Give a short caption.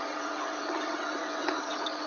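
Electric coffee grinder's motor running steadily, an even mechanical hum with a constant tone.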